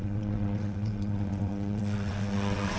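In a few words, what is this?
motor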